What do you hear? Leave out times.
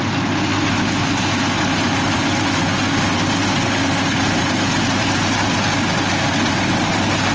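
Yanmar YH850 combine harvester's diesel engine running steadily under load, a constant drone, with its cutting and threshing machinery working as it harvests lodged rice in a muddy paddy.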